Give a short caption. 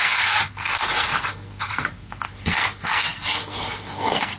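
Foil cat-food pouches being torn open and squeezed out onto paper plates, with crinkling, rustling and a couple of sharp clicks.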